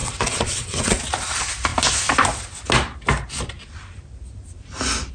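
Unboxed items being set out on a tabletop: several sharp light knocks and clicks as things are put down, amid softer rustling of handling.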